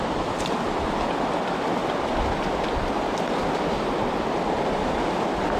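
Muddy river water rushing steadily over rocks and a low drop, a constant even rush of white water. A short sharp click sounds about half a second in.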